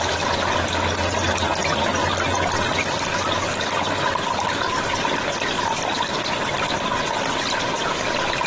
Steinbach, babbling brook, WLD
Germany, 18 July